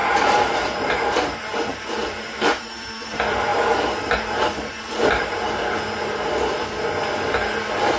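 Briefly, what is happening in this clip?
Hand-held immersion blender running in a tall cup, whipping warm coconut milk into foam.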